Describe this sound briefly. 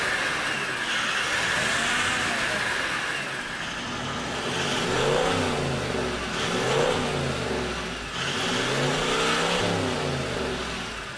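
Toyota Landcruiser 79 Series V8 turbo-diesel revved by blipping the accelerator.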